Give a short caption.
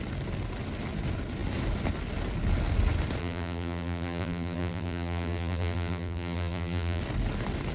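Heavy rain drumming on a car's roof and windshield, heard from inside the moving car, over a steady low rumble of wind and road noise.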